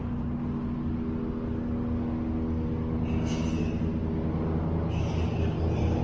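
A low droning hum of several steady, held tones, slowly growing louder, with a few soft brief hisses over it.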